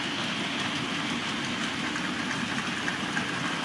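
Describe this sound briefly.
Hornby OO gauge model steam locomotives and coaches running on the layout's track: a steady whir and rumble of motors and wheels.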